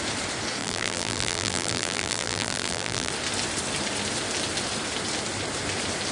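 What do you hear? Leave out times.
Steady rain falling on grass and open water: an even hiss, with single drops landing close by.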